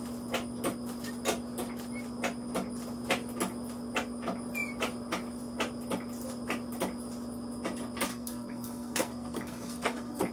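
Hydraulic floor jack being pumped to lift a car, a click on each stroke of the handle, about two or three a second, stopping about ten seconds in. A steady low hum runs underneath.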